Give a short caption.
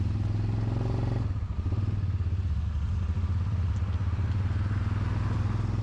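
Side-by-side UTV engine running steadily at low revs, heard from the cab, with a steady low hum and some rattle.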